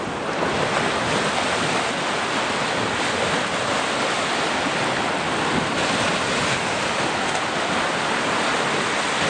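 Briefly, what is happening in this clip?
Small waves breaking and washing up a sandy beach.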